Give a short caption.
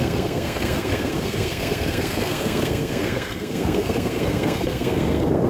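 Vehicle noise from inside a car moving along a rough road: a steady rumble and rush of wind and tyres that keeps rising and falling in level, with wind buffeting the microphone.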